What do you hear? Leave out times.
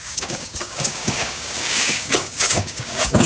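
A shipping package being opened and unpacked by hand: irregular scraping and rubbing of cardboard and packing material, with knocks from the parts being handled.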